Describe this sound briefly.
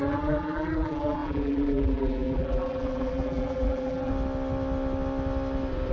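Exhaust of a 2017 Honda CBR1000RR Fireblade's inline-four, fitted with a Toce Performance Razor Tip exhaust, while riding.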